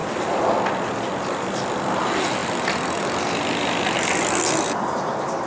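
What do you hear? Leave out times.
Mountain bike rolling up the street and passing close by, its tyres hissing on the asphalt, over a steady street background.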